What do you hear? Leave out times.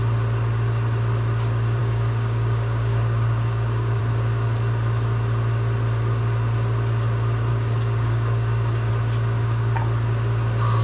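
Steady low machine hum throughout.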